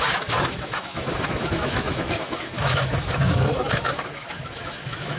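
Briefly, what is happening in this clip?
Scattered clinks and scrapes of a metal turbocharger part being handled and picked clean in a metal basin of oil, with pigeons cooing in the background.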